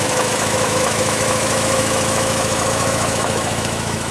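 A steady engine hum, like an engine idling, with a single sharp click about three and a half seconds in; the hum grows a little quieter near the end.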